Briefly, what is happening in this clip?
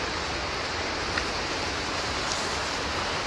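Steady rushing noise.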